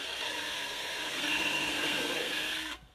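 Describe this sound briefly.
Cordless drill boring pilot holes into a wooden box, in two runs.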